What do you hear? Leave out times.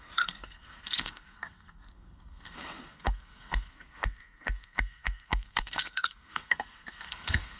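Wooden baton striking the spine of a large fixed-blade knife, driving it through dead ash sticks to split kindling.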